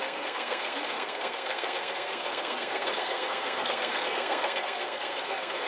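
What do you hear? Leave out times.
Electric sewing machine running steadily without a break.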